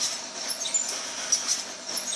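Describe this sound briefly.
Automatic tissue-sachet packing machine running, with a steady hum under a regular, fast-repeating cycle of clicks and hissing as it seals and cuts the sachets.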